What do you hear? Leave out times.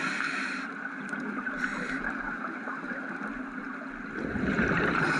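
Scuba diver breathing through a regulator underwater. A hissing inhale alternates with a low rush of exhaled bubbles.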